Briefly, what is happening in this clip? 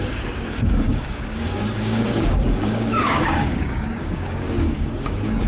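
Mercedes-Benz car engine heard from inside the cabin while driving, its note rising and falling with the throttle.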